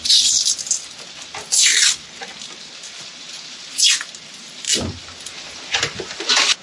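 Tape being pulled off its roll in short ripping pulls, about four times, as it is wrapped around a wiring connector, with a dull knock about four and a half seconds in.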